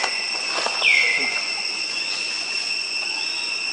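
Steady high-pitched drone of insects, with one louder call about a second in that drops in pitch and then holds level for about a second.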